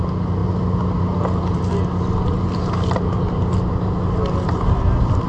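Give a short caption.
An engine running steadily at a low, even speed, with scattered light clicks and knocks over it.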